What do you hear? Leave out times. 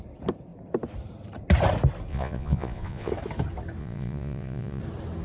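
A few knocks and thumps on the boat.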